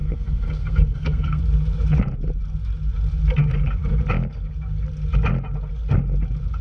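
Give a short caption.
Fishing boat's engine running under a constant rush of water spray and splashing, with frequent irregular knocks and slaps as tuna are jerked out of the water on poles and land on the deck.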